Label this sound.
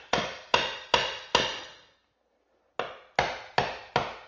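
hammer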